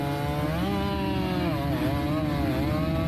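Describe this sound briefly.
Chainsaw running under load while cutting into the base of a standing tree; its engine pitch sags and picks up again several times as the chain bites.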